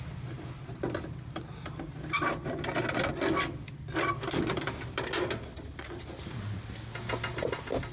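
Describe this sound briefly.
Yellow-handled pliers and stiff electrical wires clicking and clattering against sheet metal in irregular sharp clicks.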